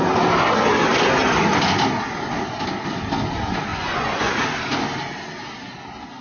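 A lorry driving past close by, its engine and tyres swelling to a peak about a second in with a few short rattles, then fading away.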